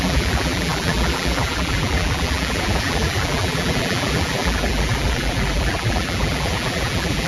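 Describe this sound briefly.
Muddy storm runoff cascading down a steep rock-cut slope as a waterfall, a steady rushing of falling water.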